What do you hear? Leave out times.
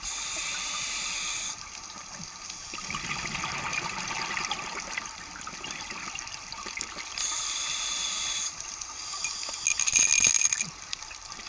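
Underwater sound of a scuba diver breathing through a regulator.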